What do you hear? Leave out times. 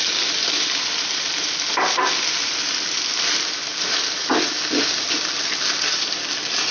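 Soya mince sizzling in a non-stick frying pan as a splash of water hits it, the hiss slowly dying away. A spatula knocks against the pan a few times while stirring.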